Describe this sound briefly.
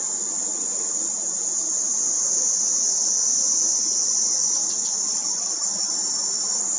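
A steady, high-pitched drone of summer insects that does not let up, with small shifts in its pitch a couple of times.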